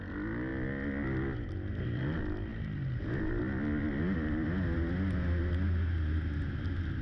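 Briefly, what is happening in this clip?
Dirt bike engine revving hard, its pitch climbing again and again as it accelerates and shifts up through the gears.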